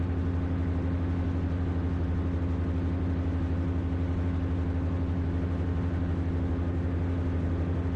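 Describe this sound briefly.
Rotax 582 two-stroke twin engine and propeller of an X'Air Standard microlight running at steady cruise power: an unbroken, even drone.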